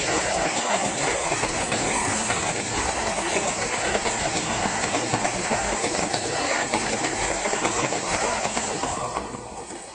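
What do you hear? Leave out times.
Passenger train hauled by twin Alco WDM3D diesel locomotives passing close at speed.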